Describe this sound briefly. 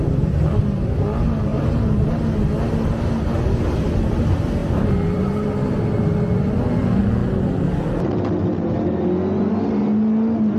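Race car engine running hard, loud throughout.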